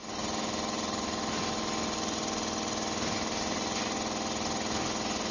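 Remeza belt-driven air compressor running, its electric motor driving a new LB40 piston pump: a loud, steady fast clatter with a high whine on top. It cuts in abruptly just after the start.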